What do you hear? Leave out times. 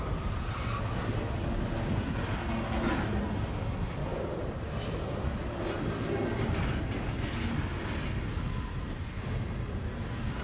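Freight train tank cars rolling past close by: steady rumble of steel wheels on rail, with scattered clacks over the rail joints.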